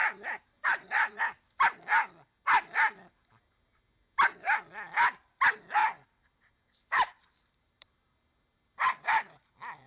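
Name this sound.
dog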